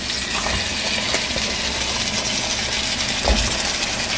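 Curry paste sizzling and hissing in a frying pan as wet hassar catfish are tipped into it from a metal bowl, with a soft thump about three and a half seconds in.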